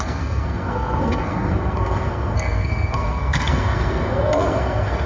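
Badminton doubles rally: rackets striking the shuttlecock with sharp hits about once a second, and court shoes squeaking briefly on the mat, over a steady low hum.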